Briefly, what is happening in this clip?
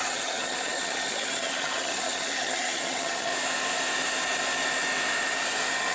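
Handheld craft air dryer running steadily on a low setting: a constant rush of air with a thin, steady whine.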